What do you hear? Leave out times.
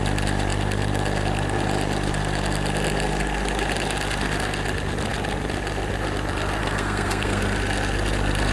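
N scale model train running along the layout: a steady whirring hum of its small electric motor and wheels, with a few single clicks along the way.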